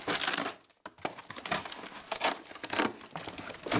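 Packaging crinkling and rustling as it is handled, in irregular scrapes, with a short lull about a second in.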